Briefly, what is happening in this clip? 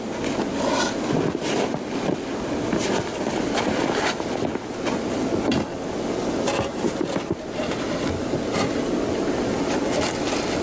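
Split logs being handled on a stacked log wall: irregular knocks, clunks and scrapes of wood, with footsteps in snow.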